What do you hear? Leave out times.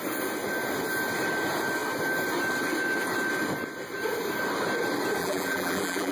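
Union Pacific mixed freight train's cars rolling past close by at speed: a steady rumble and clatter of steel wheels over the rails. A thin, steady high tone runs through most of it.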